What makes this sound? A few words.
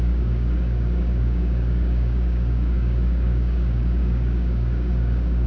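machine hum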